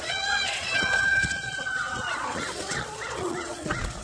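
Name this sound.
chickens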